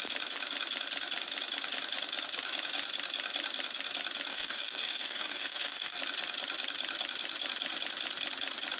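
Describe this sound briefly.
A homemade two-cylinder solenoid engine running steadily. Its 12-volt long-stroke solenoids, push rods and roller rockers make a fast, light, even clatter.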